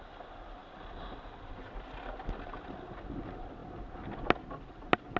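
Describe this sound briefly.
Water rushing and wind noise around an RS600 dinghy sailing slowly.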